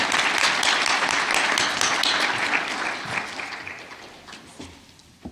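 Audience applauding, with one nearby pair of hands clapping about four times a second over the spread-out applause of the room. The close claps stop a little past two seconds in and the applause fades out over the next two seconds, with one small knock near the end.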